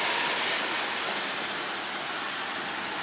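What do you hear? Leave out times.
Large farm tractors driving past one after another, their diesel engines running and tyres rolling on tarmac.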